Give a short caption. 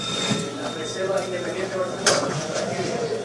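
Meeting-hall room tone with a faint murmur of voices.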